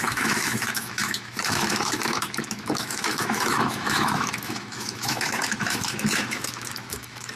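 Clear plastic bag crinkling and packing paper rustling in irregular crackly bursts as a boxing glove is handled and pulled out of its cardboard box, dying away near the end.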